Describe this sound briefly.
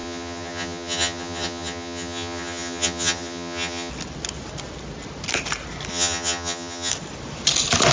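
Small scissors snipping fabric.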